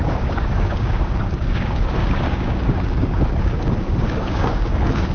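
Wind buffeting the microphone, with small choppy sea waves lapping and splashing against breakwater rocks; a steady, unbroken rush.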